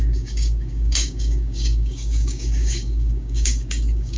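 Thin wooden picture-frame strips clicking and creaking as they are forced together at the joints, the wood splitting as it goes. A few sharp clicks, the strongest about a second in and about three and a half seconds in, over a low hum that pulses about twice a second.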